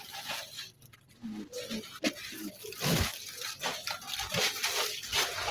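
Close, irregular rustling and crinkling of cloth being handled, with a few short knocks and a louder rustle about three seconds in.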